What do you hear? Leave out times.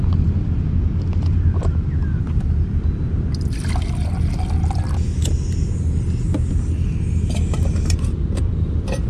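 Hand coffee grinder and its pouch being handled, with clicks, scraping and rustling as the grinder is unpacked and the coffee bag is worked, over a steady low rumble.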